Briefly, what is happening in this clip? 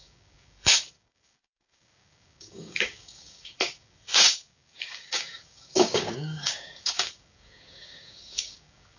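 Thin plastic cup cracking and snapping as it is squeezed and twisted to work a tightly stuck, cured silicone mould block free: sharp, irregular cracks, a few loud, with short pauses between.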